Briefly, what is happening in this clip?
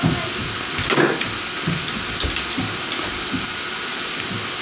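Hand-tool handling: an auto wire stripper and solid copper wire being worked, giving scattered small clicks and knocks.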